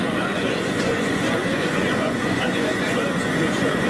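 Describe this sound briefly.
Indistinct chatter of several people, no words standing out, over a steady rushing background noise.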